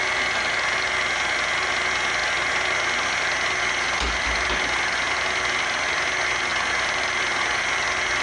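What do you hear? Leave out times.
Electric mixer beating cake batter.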